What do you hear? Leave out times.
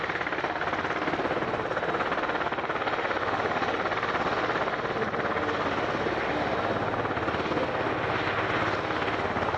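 UH-60J rescue helicopter running steadily: its turboshaft engines and rotor make a continuous loud rush with a low, pulsing rotor throb underneath.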